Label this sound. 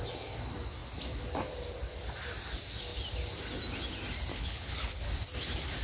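bird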